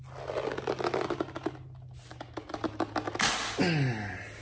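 Black disposable glove stretched hard by hand, the material crackling and squeaking under the strain, then one loud sharp snap about three and a half seconds in.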